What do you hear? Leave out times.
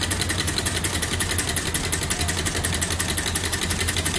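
Tarot beam-type Stirling engine running steadily on its spirit-burner flame. Its beam linkage and flywheel make a fast, even clicking rattle.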